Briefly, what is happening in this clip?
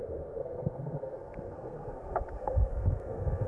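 Underwater sound around bottlenose dolphins.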